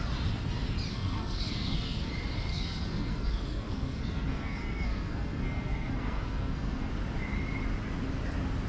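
Recorded bird calls piped through loudspeakers: short whistled chirps repeating every second or two, with a few sliding calls early on, over a steady dense hiss and rumble of tunnel ambience.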